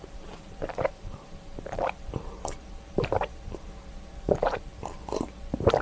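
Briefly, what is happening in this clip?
A person chewing and crunching food close to the microphone, with many short irregular mouth clicks throughout.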